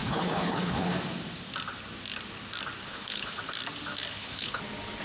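Ratchet wrench clicking in short strokes, about two or three clicks a second, as a bolt is loosened; the clicking starts about two seconds in, after about a second of louder, muddled sound.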